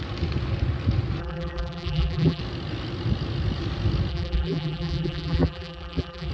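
Wind buffeting the microphone of a bicycle-carried camera, over a low rumble of the tyres on the asphalt cycle path, with a few sharp knocks as the bike goes over bumps.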